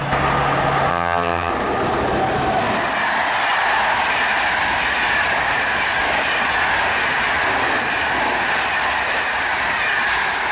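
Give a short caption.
Locomotive-hauled passenger trains of Corail coaches rolling past on the rails.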